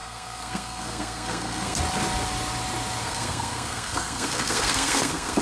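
Water and air rushing and sputtering out of a pipe-flushing outlet hose into a floor drain. The rush builds gradually, with a couple of sharp pops. Rusty water is being flushed out of heating pipe by water and compressed-air pulses.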